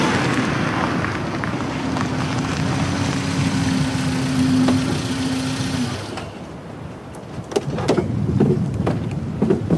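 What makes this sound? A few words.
car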